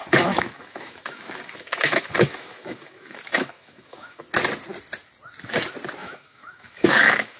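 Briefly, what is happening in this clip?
Oil palm harvesting chisel (dodos) on a long pole jabbed up into the palm's frond and fruit-bunch stalks, cutting.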